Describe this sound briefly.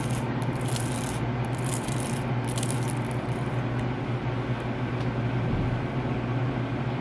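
Long press-on nails scratching and tapping.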